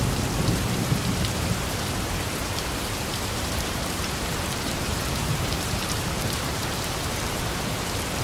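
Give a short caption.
Heavy rain falling steadily, with thunder.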